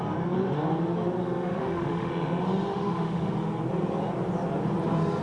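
Several banger race car engines running and revving together in a close pack, their pitch wandering up and down.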